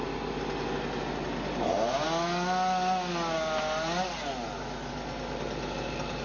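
Chainsaw revving up about one and a half seconds in, held at high speed for a couple of seconds with a slight dip in pitch, then dropping back to idle. A steady engine drone runs under it throughout.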